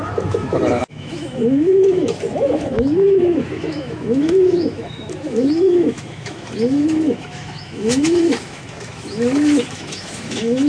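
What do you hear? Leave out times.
Domestic pigeons cooing.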